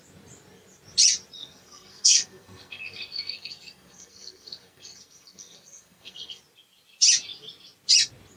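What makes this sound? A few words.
sunbird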